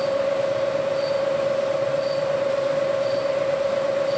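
Bridgeport milling machine running, its end mill cutting out a broken bolt in a cylinder head: a steady, loud, even whine, with a faint high chirp about once a second.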